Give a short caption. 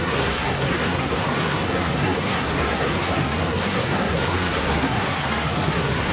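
The engine of the boat carrying the recorder running at a steady cruising speed, a constant low drone, with water rushing past the hull and some wind on the microphone.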